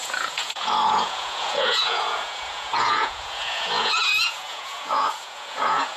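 Recorded pig oinks played by an augmented-reality animal app, a run of short calls about one a second.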